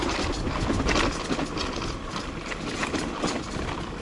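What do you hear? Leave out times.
Crossfire HJ250 dirt bike engine running as it rides over a loose rocky track, with continual clattering and knocking from the tyres and chassis over the stones.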